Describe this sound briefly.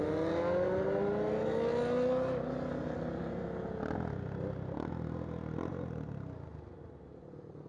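Motorcycle engines running while riding: the pitch rises as they accelerate and drops at each gear change.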